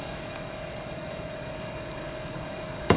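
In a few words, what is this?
drone handling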